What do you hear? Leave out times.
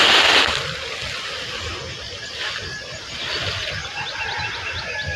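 Rustling and crunching of dry grass underfoot and brushing the phone as someone walks through a grassy field.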